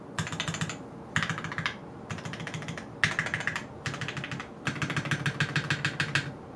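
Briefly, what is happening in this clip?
Typing on a Sangeo60 custom mechanical keyboard with JWK Snow White linear switches, GMK Striker keycaps and an aluminium plate: fast runs of keystrokes.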